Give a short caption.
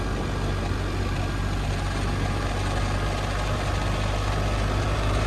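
A vehicle engine running steadily under way, with a continuous rush of road and wind noise.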